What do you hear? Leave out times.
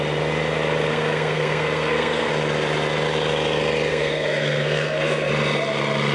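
DAF truck's diesel engine running hard under heavy load as it drags a pulling sled, loud and steady at a constant pitch, blowing black smoke.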